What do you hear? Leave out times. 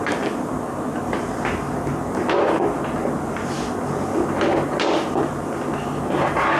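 Electrical cords being handled on a tabletop.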